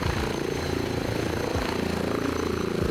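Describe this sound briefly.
Airbus ACH160 helicopter with its twin turboshaft engines hovering low and setting down. A steady high turbine whine runs over the rumble and irregular thumping of the main rotor.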